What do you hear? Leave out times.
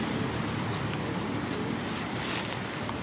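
Steady outdoor background noise with a faint low hum and a few brief soft crackles.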